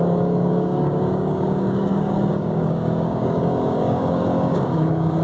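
Turbocharged 2.3-litre inline five-cylinder engine of a 1995 Volvo 850 T-5R under full throttle, heard from inside the cabin, its pitch rising steadily as the revs climb. The turbo is building about 12 to 15 psi of boost with a newly replaced bypass valve.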